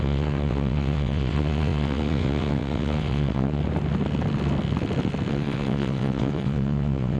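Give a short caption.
Hytrack 170 ST quad's single-cylinder engine running steadily while riding along a dirt track, heard from a camera mounted on the quad, with wind and rumble over the engine. The engine note shifts up and down a few times.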